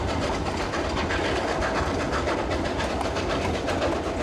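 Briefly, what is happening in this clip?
Narrow-gauge freight train behind a 2-8-2 steam locomotive, heard from an open wagon: steady rumble and clatter of steel wheels over the rails as the locomotive works ahead. A steady ringing note comes and goes several times.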